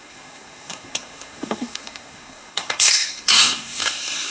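Aluminium ring-pull can of carbonated Coca-Cola being opened. A few light clicks of fingers on the tab come first, then two sharp cracks about half a second apart as the tab breaks the seal. The second crack carries a loud hiss of escaping gas that dies down into soft fizzing.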